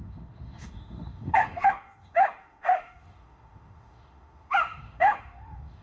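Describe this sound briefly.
Young Belgian Malinois puppy barking.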